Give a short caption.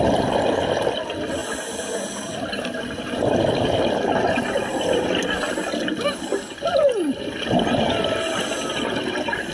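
Water splashing and sloshing in uneven surges. A few short sliding pitched sounds sit on top.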